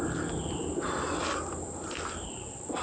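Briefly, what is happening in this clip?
Soft footsteps on a dirt trail as a man steps through lunges, over a steady high insect buzz and a bird chirping again and again.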